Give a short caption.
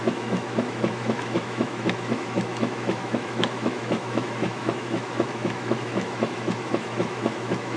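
Vintage KitchenAid direct-drive top-load washer agitating a sudsy load: a steady motor hum under the quick, even swish and slosh of the finned agitator reversing back and forth, with a few faint clicks.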